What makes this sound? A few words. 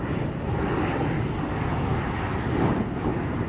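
diesel locomotive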